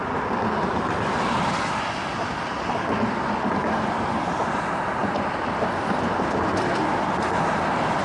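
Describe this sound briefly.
Highway traffic going by, tyres hissing on wet pavement.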